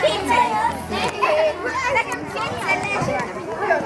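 A group of children talking and calling out over one another, with several high voices overlapping.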